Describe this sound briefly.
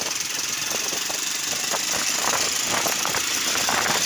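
A motorbike being ridden over a rough, patched street.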